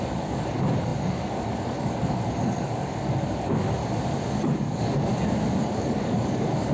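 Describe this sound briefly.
Running noise of an electric commuter train at speed.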